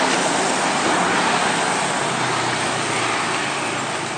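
A large coach bus driving away, its engine and tyre noise a steady rush that fades gradually as it recedes.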